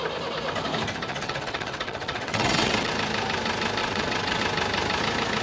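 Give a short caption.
David Brown 990 four-cylinder diesel engine on a cold start.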